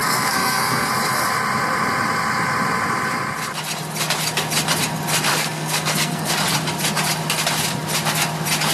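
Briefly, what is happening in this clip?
Engine of a converted Agrifac ZA-215 self-propelled beet harvester running steadily as it plants celeriac with a 12-row Ferrari Futura automatic planter and a power harrow.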